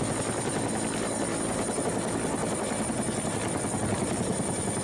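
Helicopter with a two-bladed main rotor hovering: a steady, rapid beating of the rotor blades under an even, high-pitched whine.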